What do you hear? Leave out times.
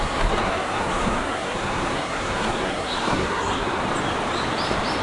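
Shallow mountain stream running over rocks, a steady rush of water that slowly fades, with brief high bird chirps.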